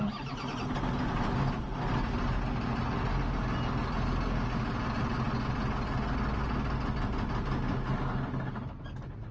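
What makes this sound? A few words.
tractor engine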